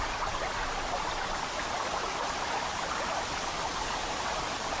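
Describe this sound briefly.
Rio Grande river water flowing past a sandy bank: a low, steady rush of moving water.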